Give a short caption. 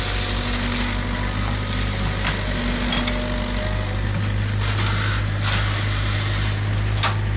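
Tracked excavator's diesel engine running steadily while digging, its low drone swelling and easing with the load of the arm.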